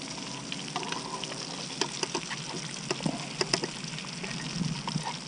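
Crappie fillets frying in a pan of hot oil: a steady sizzle with scattered small pops and crackles.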